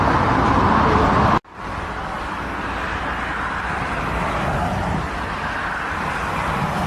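Loud, steady jet engine noise of an Airbus A380 rolling along the runway; it cuts off abruptly about a second in and gives way to quieter, steady jet engine noise of a twin-engine airliner on final approach.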